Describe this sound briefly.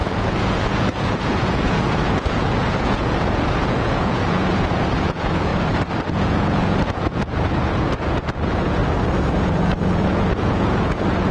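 Motorcycle riding at speed, heavy wind rushing over the onboard camera microphone, with the engine's low note strengthening and fading under the wind as the bike works through the bends.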